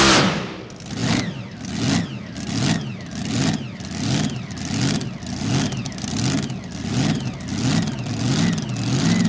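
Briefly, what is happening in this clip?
Mini rod pulling tractor's engine at full throttle under load.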